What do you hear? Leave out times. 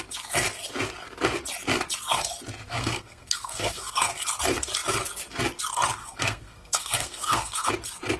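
Crushed ice being chewed and crunched between the teeth: rapid, closely spaced crunches with a few short pauses.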